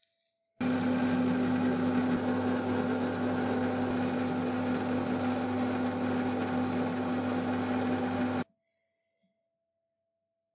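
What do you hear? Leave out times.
A few light handling clicks.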